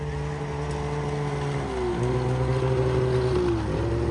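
A motor running steadily close by, its pitch dipping and recovering three times.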